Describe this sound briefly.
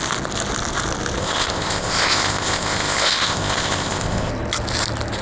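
Plastic packaging crinkling and crackling in irregular bursts as it is handled and pulled off a small part by hand.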